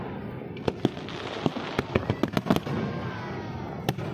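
Fireworks display: aerial shells bursting in an irregular string of about ten sharp bangs over a continuous din of overlapping bursts.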